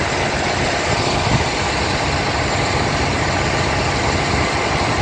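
Concrete pump truck's diesel engine running steadily, driving the hydraulics as the boom folds.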